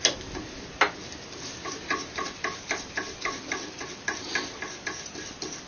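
Metal parts of an AR-15 barrel nut and upper receiver clicking as the nut is slid on and turned by hand. A few sharp clicks come first, then a run of light, quick ticks about three a second, which fade near the end.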